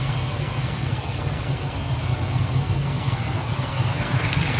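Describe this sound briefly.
Steady low rumble and hum of background noise.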